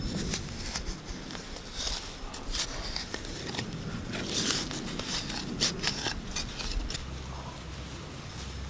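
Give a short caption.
Loose soil being scraped and dug out of a cricket burrow, faint irregular scratchy scrapes and rustles of dirt and grass stems.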